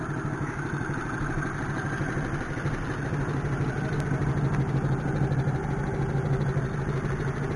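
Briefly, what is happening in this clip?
The 50cc Cub four-stroke single-cylinder engine of a converted four-wheel buggy idling steadily.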